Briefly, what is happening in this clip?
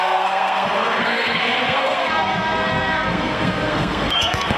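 Basketball game in a full arena: steady crowd noise and voices, with a ball being dribbled on the hardwood court.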